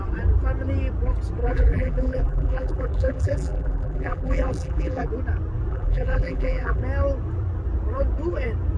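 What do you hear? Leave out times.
Steady low rumble of a truck's engine heard inside the cab, under a man's voice.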